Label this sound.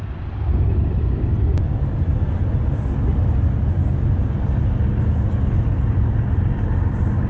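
ambient noise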